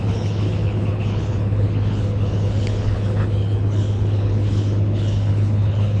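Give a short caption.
A small boat motor running at a steady speed: an unbroken low hum, with a few faint clicks over it.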